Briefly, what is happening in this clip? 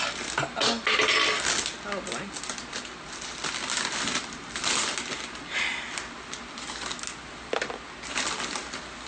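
Close-miked mukbang eating sounds: a mouthful of pizza being chewed.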